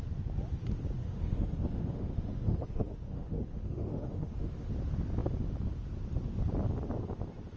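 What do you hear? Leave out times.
Wind buffeting the microphone of a handheld camera in uneven gusts, a low rumble.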